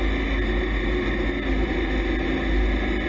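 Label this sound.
race car engine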